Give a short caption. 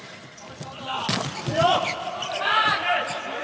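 Volleyball struck hard several times in a rally (a jump serve, passes and an attack), each hit a sharp smack echoing in a large hall.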